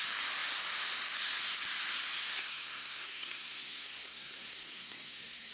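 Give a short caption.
N gauge model Odakyu Romancecar running past on curved track: a hissy rolling noise of metal wheels on rail and the small motor.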